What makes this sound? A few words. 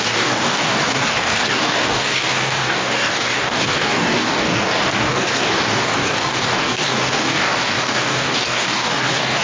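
ocean waves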